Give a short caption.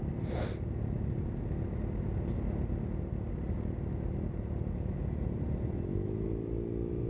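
Kawasaki Ninja ZX-6R's inline-four engine idling steadily.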